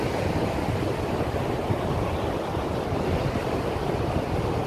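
Sea surf washing steadily onto a sandy beach.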